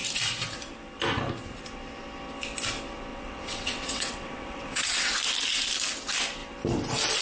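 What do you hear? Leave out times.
Half an onion being prepared by hand on a kitchen worktop.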